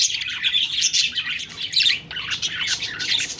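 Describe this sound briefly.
Budgerigars chattering and warbling in fast, dense runs of high chirps, broken by brief pauses.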